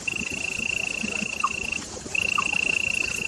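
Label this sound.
insects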